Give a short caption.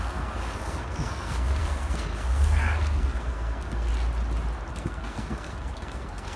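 Footsteps in snow, a run of soft irregular steps, over a low rumble on the phone's microphone.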